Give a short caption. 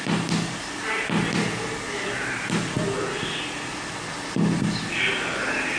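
Fingers pressing keys on a 4x4 membrane keypad.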